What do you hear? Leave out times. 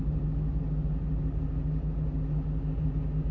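A 1-ton truck's engine idling steadily, heard from inside the cab while stopped in traffic.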